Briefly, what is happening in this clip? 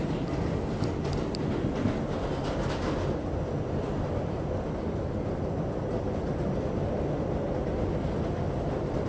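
R68 subway car running at speed, heard from inside the car: a steady rumble of wheels on rail with clickety-clack over the rail joints.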